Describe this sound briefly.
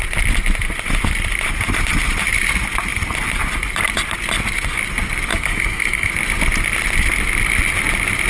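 Gary Fisher HiFi Pro Carbon mountain bike ridden fast over a muddy dirt trail: tyres rumbling on the ground, the frame and parts rattling and knocking over bumps, and wind buffeting the microphone.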